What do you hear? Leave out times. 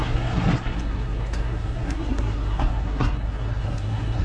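Third-generation Toyota Tacoma pickup running, heard from inside the cab.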